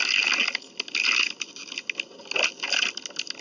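Food wrappers crinkling and crackling as they are handled close to the microphone: three bursts of crackle with sharp clicks, the first at the start, then about a second in, then near two and a half seconds in.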